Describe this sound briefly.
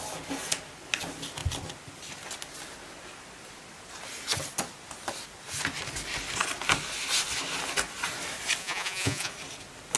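A sheet of A4 paper being folded by hand into a paper airplane: irregular rustling and crinkling with sharp clicks as fingers press and smooth the creases flat, in spells with brief pauses.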